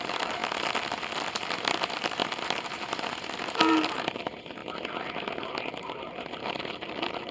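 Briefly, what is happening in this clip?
Steady heavy rain falling on the platform and tracks, a continuous hiss.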